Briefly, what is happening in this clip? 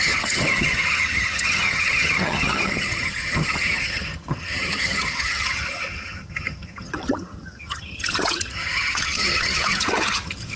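Spinning reel cranked in three runs of steady whirring as a hooked small goldeye is reeled in. A few short splashes and knocks come later on as the fish is brought to the bank.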